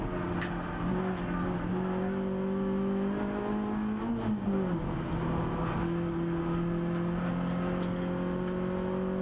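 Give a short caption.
Renault Clio RS race car's four-cylinder engine heard from inside the cabin, pulling hard with its pitch climbing slowly.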